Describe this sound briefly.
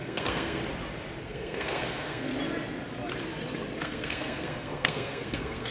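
Badminton rackets striking a shuttlecock in a rally: sharp, irregular cracks echoing in a large gym hall, with brief high squeaks of shoes on the court floor and a background murmur of voices.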